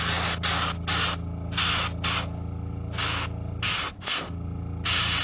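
Airbrush spraying in short hissing bursts as the trigger is worked on and off, about eight times, over a steady low motor hum.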